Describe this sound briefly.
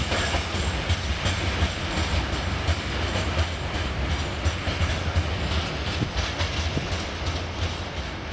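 Freight train of covered hopper wagons passing close by, wheels clattering rhythmically over the rail joints.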